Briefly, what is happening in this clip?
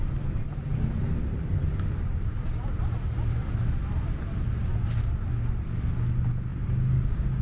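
Outdoor city ambience: a steady low rumble of distant road traffic, with faint voices now and then.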